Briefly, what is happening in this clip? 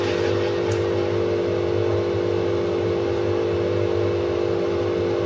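Pegas fine-cut bandsaw running with no cut, a steady motor hum. A few faint ticks as the cut wooden block is handled.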